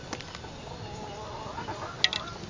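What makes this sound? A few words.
chicken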